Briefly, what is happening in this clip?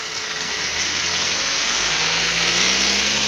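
A motor vehicle's engine accelerating over a steady rushing road noise.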